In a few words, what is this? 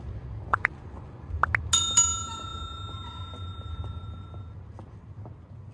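bicycle bell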